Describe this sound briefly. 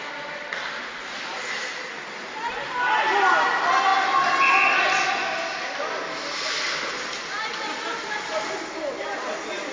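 Ice hockey game in progress: players' and spectators' voices calling and chattering over the play, with scattered sharp knocks of puck and sticks against the boards and ice.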